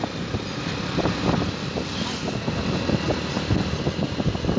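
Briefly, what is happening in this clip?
Steady rumbling travel noise with irregular crackling, heard from a road vehicle moving alongside a rake of rolling ballast hopper wagons.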